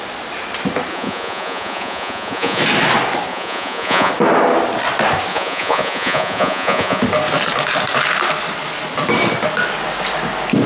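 Scattered knocks, clicks and rustling handling noises in a room, the loudest a sharp knock about four and a half seconds in, with a flurry of small clicks near the end.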